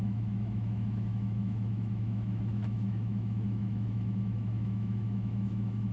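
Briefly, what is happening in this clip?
Steady cabin noise inside a Boeing 777-300ER: a constant low drone with a faint, even whine above it and no change in pitch or level.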